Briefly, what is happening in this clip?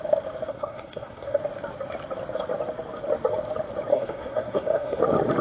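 Scuba diver breathing through a regulator underwater: exhaled bubbles rush out in three long surges, and short hisses of inhaling come through the regulator. A steady hum runs underneath.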